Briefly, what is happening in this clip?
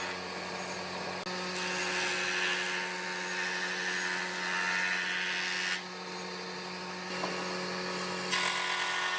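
Surface jointer running with a steady hum and planing a wooden board as it is pushed over the cutterhead, the cutting noise swelling in repeated passes.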